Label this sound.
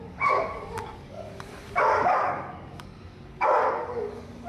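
dog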